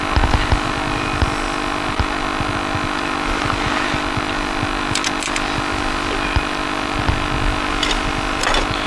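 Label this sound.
tip-up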